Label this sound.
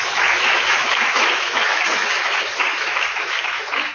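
audience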